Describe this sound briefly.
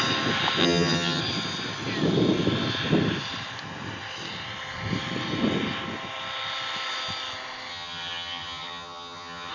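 Radio-controlled model airplane's motor and propeller whining as it flies.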